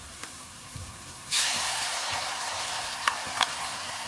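Ginger-garlic paste hitting hot oil and fried onions in a pan on high flame: faint frying gives way to a sudden loud sizzle about one and a half seconds in. A few sharp ticks come through the sizzle near the end.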